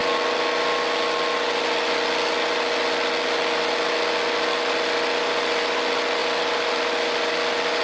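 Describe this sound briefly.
Diesel engine of an old Bray wheel loader running steadily as the machine drives, its note dipping in pitch a few times as engine speed changes.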